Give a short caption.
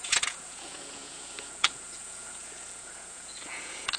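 Steady faint hiss with a few sharp clicks and knocks.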